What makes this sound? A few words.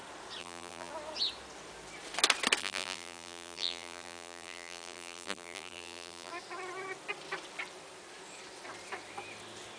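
chicken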